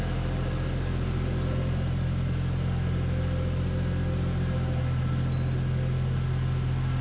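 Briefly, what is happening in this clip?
John Deere skid steer loader's diesel engine running steadily as the machine works the barn floor, with small rises and falls in its note as it moves.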